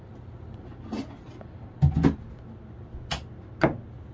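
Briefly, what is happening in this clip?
Handling of a plastic food container with a snap-on lid on a wooden board: a series of separate knocks and clicks.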